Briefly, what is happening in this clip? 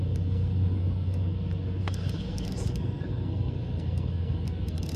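Steady low hum of a boat motor running throughout.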